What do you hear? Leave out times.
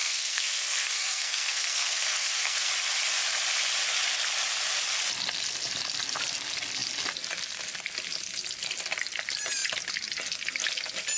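Turmeric-coated mud fish hitting hot oil in an iron kadai, a loud sizzle that begins abruptly as they go in. It settles into a steady crackling fry, with a metal spatula scraping and turning the fish in the pan.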